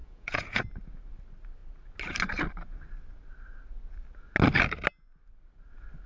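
Three short, loud scraping noises, about two seconds apart.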